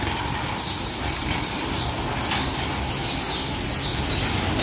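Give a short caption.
A large flock of caged finches, many of them Gouldian finches, fluttering and calling: a steady rustle of wings under a dense chatter of short, high chirps.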